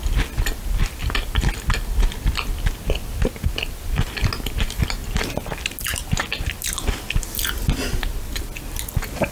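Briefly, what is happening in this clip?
Close-miked chewing of a mouthful of sour glazed donut with whipped cream and blueberries.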